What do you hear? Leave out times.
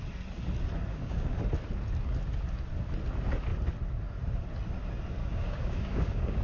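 Heavy wind buffeting on an action-camera microphone, mixed with the rumble and rattle of a mountain bike's knobby tyres rolling fast over a dirt downhill trail.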